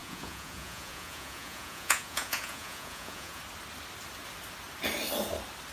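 A puppy's hard chew knocking against a concrete floor: one sharp knock about one and a half seconds in and two quick lighter ones just after, over a steady rain-like hiss. A short scuffling burst comes near the end.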